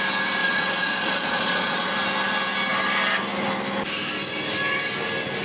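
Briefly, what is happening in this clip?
A large band saw ripping a wooden plank lengthwise, a steady sound of the blade cutting through the wood over the machine's running.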